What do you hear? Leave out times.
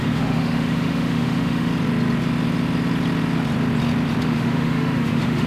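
NiftyLift TM34T boom lift's engine running steadily at one even pitch.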